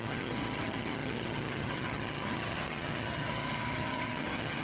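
Craftsman rototiller's 6 hp Tecumseh single-cylinder engine running steadily after starting up. It has just had a new ignition coil fitted, so the steady running shows the repair worked.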